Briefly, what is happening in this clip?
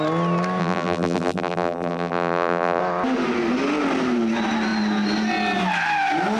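Rally car engines revving hard, several cars in turn, the engine note rising and falling over and over with throttle and gear changes.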